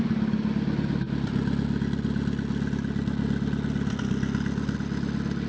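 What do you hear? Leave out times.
Turbocharged tractor engine running loud and steady at idle.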